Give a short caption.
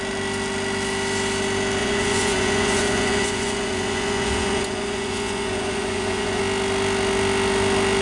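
Straw fire crackling under a bonito fillet held in a wire basket for searing, over a loud steady motor-like hum.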